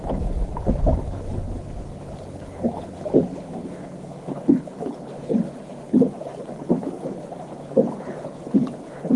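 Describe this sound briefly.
Small waves lapping and slapping against the hull of a bass boat, a stream of short irregular knocks.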